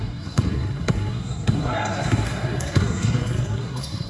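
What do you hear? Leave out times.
Basketball bouncing on a hardwood gym floor during play, with players calling out to each other, all echoing in a large sports hall.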